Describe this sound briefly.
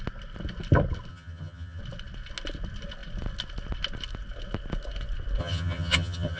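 Underwater sound on a spearfishing dive: a steady wash of water with many small clicks and crackles.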